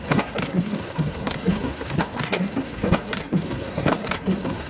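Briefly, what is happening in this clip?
1912 Reid 15 HP two-stroke oilfield engine running smoothly: an even, repeating beat of firing strokes with sharp metallic clicks from its valve gear and fittings.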